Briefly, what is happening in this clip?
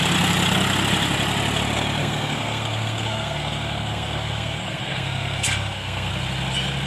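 John Deere 5045 D tractor's diesel engine running steadily under load as it drags a spring-tine cultivator through the soil.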